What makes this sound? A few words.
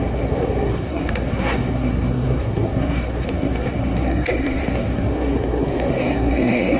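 ambience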